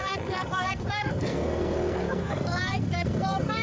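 Trail motorcycle engine running under load on a dirt hill climb, with people shouting over it.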